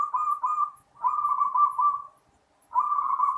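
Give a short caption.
Zebra dove (perkutut) cooing in three phrases, each a quick run of short pulsed notes.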